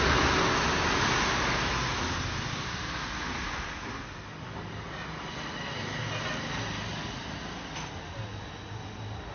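A passenger bus passing close by, its engine and road noise loud at first and fading over the first few seconds, then quieter road traffic with a low engine hum as the bus approaches. Near the end a horn gives a few short toots.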